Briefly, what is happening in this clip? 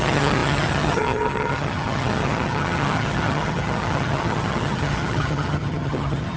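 Steady road traffic rumble.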